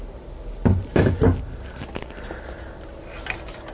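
Three short knocks about a second in, then a few faint clicks: the KLH Model Eight's solid walnut cabinet being set aside and its metal tube chassis being taken in hand on the bench.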